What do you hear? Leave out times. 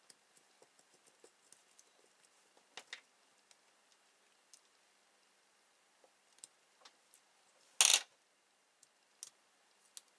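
Small scrapes and clicks of a thin metal pick working inside the aluminium can of an old electrolytic multi capacitor as its wound foil internals are dug out. The sounds come irregularly, with one louder, sharper scrape late on.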